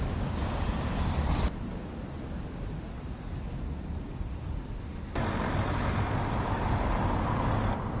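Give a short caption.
Outdoor street noise with traffic: a steady rush, heaviest at the low end, that changes level abruptly a few times as the footage cuts between takes.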